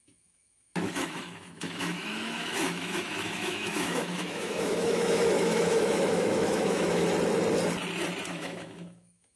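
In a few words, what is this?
mixer grinder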